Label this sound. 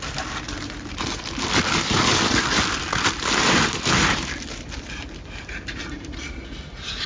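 plastic packaging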